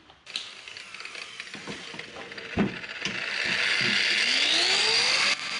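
Angle grinder working steel on the backhoe's frame bracing. Clicks and rasping come first, then a louder steady high grinding noise whose pitch rises, and the sound changes abruptly near the end.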